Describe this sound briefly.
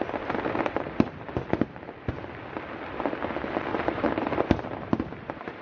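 Aerial fireworks display: shells bursting with many sharp bangs over a near-continuous crackling of burning stars that swells and fades in waves.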